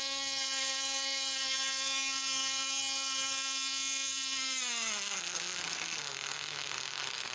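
A 0.1cc nano model diesel engine, a two-stroke, running steadily at high speed with a high-pitched tone. About four and a half seconds in it slows, its pitch falling and the sound turning rough, and it cuts out about a second before the end.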